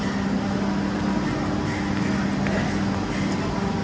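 A steady low machine hum of constant pitch, like a fan or motor running, over a rumbling background din.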